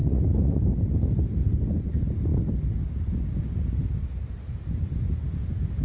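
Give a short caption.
Wind buffeting the microphone: a loud, gusting low rumble that rises and falls without a break.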